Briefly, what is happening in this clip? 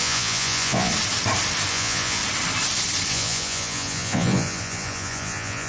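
Mustard paste sizzling in hot mustard oil in a frying pan.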